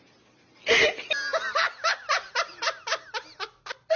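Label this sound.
laughter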